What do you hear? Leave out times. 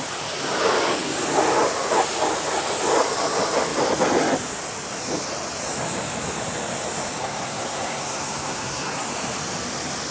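Pressure washer spraying.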